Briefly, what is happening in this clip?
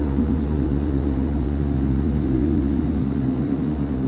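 Large suspended gong played continuously with a mallet: a sustained drone of many overlapping tones that swells and eases in waves, with no separate strokes standing out. The steady rush of a waterfall runs underneath.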